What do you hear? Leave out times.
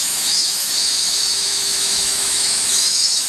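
Cicadas shrilling in a summer chorus, a high, steady sizzle with fast pulsing strokes laid over it.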